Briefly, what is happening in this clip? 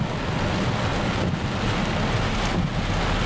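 Heavy rain drumming on a car's roof and windscreen, heard from inside the car, with a steady low rumble underneath.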